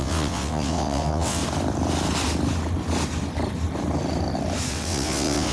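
Domestic cat purring close to the microphone, a steady low rumble.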